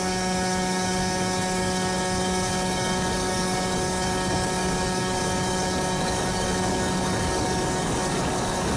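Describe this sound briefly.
100cc two-stroke laydown kart engine running at high revs, heard from on board the kart.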